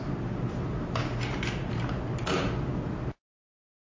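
Two sharp mechanical clicks over faint room tone, a small one about a second in and a louder one about two and a half seconds in, before the sound cuts off abruptly.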